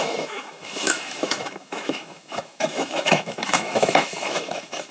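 A cardboard box being picked open by hand: irregular scratching and rubbing with sharp clicks of fingers and long artificial nails on cardboard, the sharpest click a little after four seconds in.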